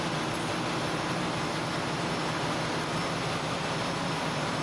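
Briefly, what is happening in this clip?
Ship's engine-room machinery running: a loud, steady drone with layered hums.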